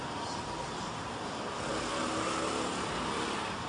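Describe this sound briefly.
Street traffic, with a car passing close by.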